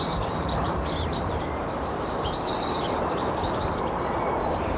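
Outdoor ambience of small birds chirping and twittering, many short high calls, over a steady low background noise.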